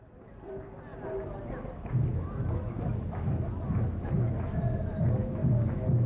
Calçadão de Londrina: Taikos e capoeira - Taikos e capoeira / Taikos and capoeira
Panorama sonoro: grupo com cerca de 20 pessoas realizava uma apresentação de capoeira nas proximidades da Praça Marechal Floriano Peixoto com instrumentos típicos como berimbaus, pandeiros e atabaque. Em outra quadra do Calçadão, próximo à Praça Gabriel Martins, diversos grupos de descendentes de japoneses apresentavam músicas tradicionais com instrumentos típicos, como taikos, em memória dos ataques nucleares sofridos pelo Japão no fim da Segunda Guerra Mundial.
Sound panorama: group with about 20 people performed a presentation of capoeira in the vicinity of the Marechal Floriano Peixoto Square with typical instruments such as berimbaus, tambourines and atabaque. in another block of the boardwalk, next to Gabriel Martins Square, several groups of descendants of japanese presented traditional songs with typical instruments, like taikos, in memory of the nuclear attacks suffered by Japan at the end of World War II.
- Centro, Londrina - PR, Brazil, 6 August, 10:15